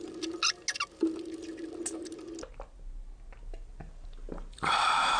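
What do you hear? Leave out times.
Close-miked mouth sounds.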